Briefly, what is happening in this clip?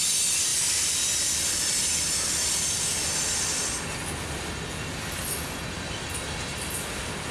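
Freight cars of a manifest train rolling past close by, their steel wheels rumbling and squealing on the rails.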